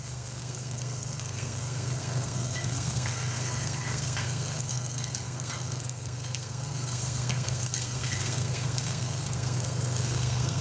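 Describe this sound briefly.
Lobster and its tomalley sizzling on a hot teppanyaki steel griddle: a steady high hiss, with now and then a click or scrape of metal spatulas on the plate. A steady low hum runs underneath.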